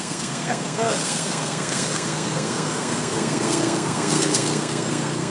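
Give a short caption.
Indistinct background voices over steady outdoor noise.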